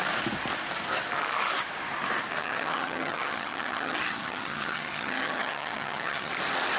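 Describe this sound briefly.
Ice hockey skate blades carving and scraping the ice in repeated strokes as a skater strides and turns.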